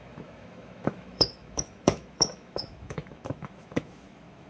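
Rubber soles of Nike Book 1 basketball sneakers stepping and shuffling on a smooth tiled floor: a quick run of about a dozen footfalls starting about a second in and stopping about a second before the end, several with short, high-pitched squeaks.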